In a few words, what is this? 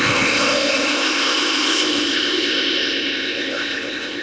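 coffee grinder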